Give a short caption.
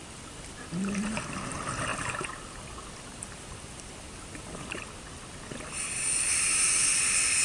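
Scuba diver breathing through a regulator underwater.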